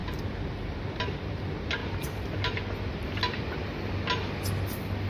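Outdoor park exercise wheel being turned by hand, giving light clicks about once a second over a steady low hum.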